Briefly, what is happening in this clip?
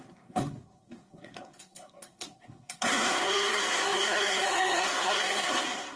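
Black+Decker countertop blender puréeing chunks of tomato, onion and garlic. A few light clicks and knocks as the lid is pressed on.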